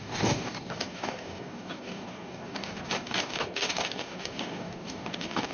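Handling noise: rubber-coated work gloves rustling and a white plastic strip crinkling as it is wrapped around a steel CO2 cartridge. There is a soft bump just under half a second in and a run of louder rustles and clicks in the middle.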